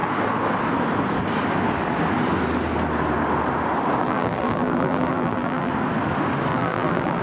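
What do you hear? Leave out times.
Steady road traffic noise from passing cars on a city street.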